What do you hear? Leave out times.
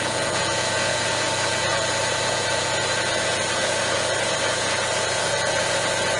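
CNC spindle running as a 6 mm carbide end mill takes a slightly deeper side cut along a hardened steel block, a steady machine whine with chips flying.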